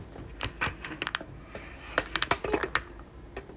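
A smartphone being handled close to its own microphone: fingers tapping and knocking on the phone in a run of sharp clicks, thickest a little past halfway through.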